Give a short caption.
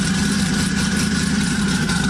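Twin-turbo Corvette V8 held on the two-step launch-control rev limiter at about 4,500 rpm, running loud and steady with a rapid crackle and a steady whine above it while building about 6 pounds of boost.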